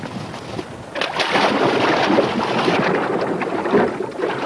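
Loud splashing and sloshing of water, starting about a second in and easing off near the end.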